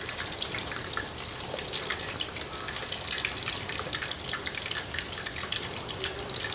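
Masala-coated chicken leg pieces deep-frying in hot oil: a steady crackle of many small pops.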